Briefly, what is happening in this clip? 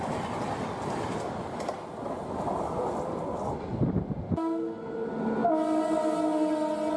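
Locomotive horn sounding as an express passenger train speeds past.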